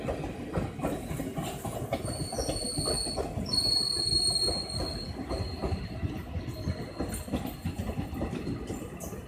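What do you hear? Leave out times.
Indian Railways passenger train coaches passing close at speed: a steady rumble with wheels clattering rapidly over the rails.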